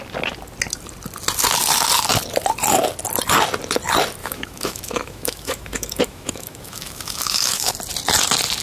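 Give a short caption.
Close-miked crunching and chewing of crispy battered fried chicken, steady crisp crackles throughout.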